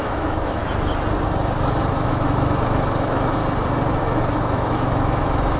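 Motorcycle engine running steadily while riding, with wind rushing over the microphone.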